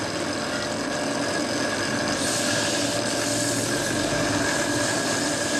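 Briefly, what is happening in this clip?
A belt-driven wood lathe runs with a steady hum while a hand chisel cuts and scrapes a spinning wooden rolling-pin piece.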